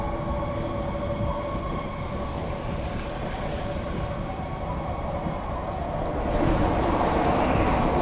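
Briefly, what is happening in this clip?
MI79 electric multiple unit running at speed, heard from inside the carriage.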